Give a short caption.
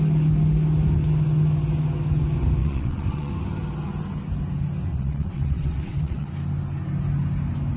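A 2006 BMW 325Ci's inline-six engine idling.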